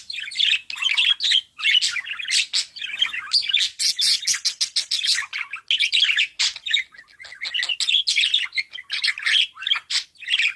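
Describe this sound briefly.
Budgerigar warbling: a steady, busy stream of chirps, chatter and squawks.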